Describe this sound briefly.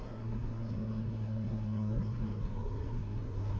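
Hyundai HB20's 1.0 three-cylinder engine and aftermarket exhaust diffuser, heard from inside the cabin, accelerating hard.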